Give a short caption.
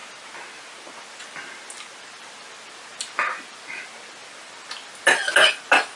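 A man coughing: four short, sharp coughs in quick succession.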